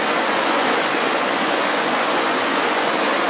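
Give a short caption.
Fast mountain stream rushing over rocks and a small cascade of white water, a steady, even rush of running water.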